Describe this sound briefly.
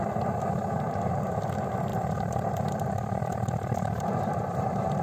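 A pump-pressurised blowtorch burning steadily under a frying pan: a constant low rushing noise with no breaks.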